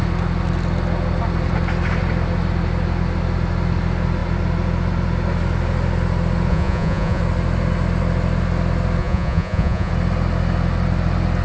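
Beiben 8x8 crane truck's diesel engine running steadily at a constant speed, a deep even hum, with a brief dip in level about nine and a half seconds in.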